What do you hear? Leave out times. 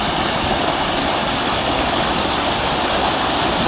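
Water rushing steadily over a low weir and small waterfall, an even, unbroken white-water sound.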